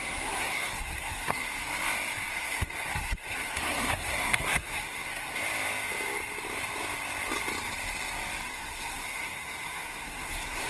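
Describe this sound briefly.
Yamaha WR450F single-cylinder four-stroke dirt bike engine revving up and down as it is ridden hard off-road, with scattered sharp knocks from rough terrain.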